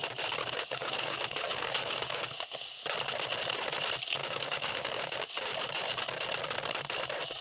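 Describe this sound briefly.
Gutter vacuum sucking through its nozzle: a steady rushing hiss with a high whine, broken by crackling and rattling as moss and debris are drawn into the hose.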